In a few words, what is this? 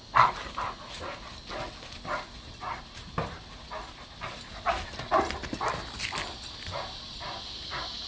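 dog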